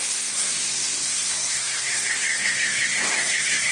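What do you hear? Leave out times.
Chicken sizzling on a gas grill, a steady hiss.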